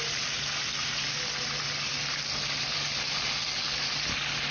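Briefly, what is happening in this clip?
Whole fish shallow-frying in vegetable oil in a nonstick pan: a steady, loud sizzle of the bubbling oil, over a faint steady low hum.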